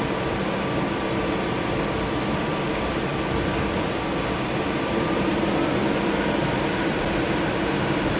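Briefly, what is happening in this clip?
Cabin noise of an Airbus A321-211 heard beside its CFM56 turbofan engine at high power: a steady rushing drone.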